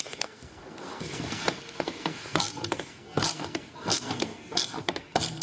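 Screwdriver driving a screw that fastens the dishwasher's water inlet valve to its sheet-metal bracket: a string of irregular metal clicks and scraping.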